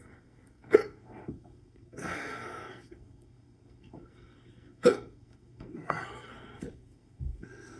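A man hiccupping from the heat of a chocolate ghost pepper: two sharp hiccups about four seconds apart, about half a second in and about four and a half seconds in, each followed by a breathy exhale.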